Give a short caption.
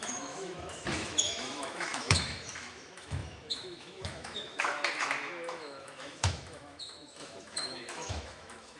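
Table tennis balls clicking off bats and tables in a sports hall, with rallies going on at more than one table, as sharp, irregular clicks. Voices and calls around the hall sound under and between them.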